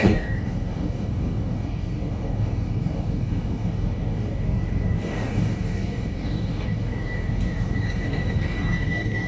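Inside a Bombardier metro train car: a sharp thump just after the start as the doors shut, then the train runs with a steady low rumble. A thin high steady whine grows louder in the second half.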